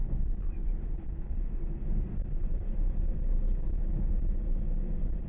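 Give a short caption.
Interior sound of a diesel railcar under way: a steady, loud low rumble, with a faint steady hum over it and an occasional light click.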